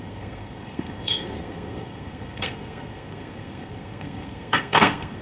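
Small metal fly-tying tools clicking and tapping: one sharp click about a second in, a faint click a little later, and a quick cluster of taps near the end.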